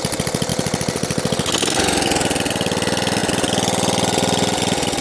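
Tecumseh petrol engine on an Atco Balmoral 14SE cylinder mower running steadily at idle, a touch short of the revs it wants. About one and a half seconds in there is a brief hiss and the engine note changes, then it runs on steadily.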